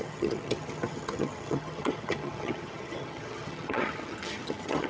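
A scatter of light, irregular knocks and clicks from hands handling things, with two louder knocks about four and five seconds in, over a faint steady hum.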